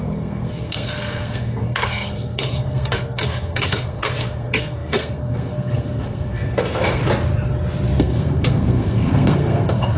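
A metal utensil clinks and scrapes against a ceramic plate in a quick run of about nine sharp taps, knocking the food off into a wok. Then a metal ladle stirs the thick sauce, scraping against the wok with a few clicks.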